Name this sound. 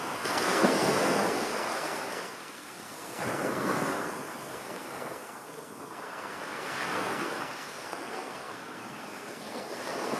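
waves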